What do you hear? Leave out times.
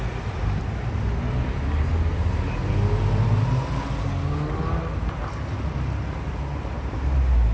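Street traffic of cars and vans driving by.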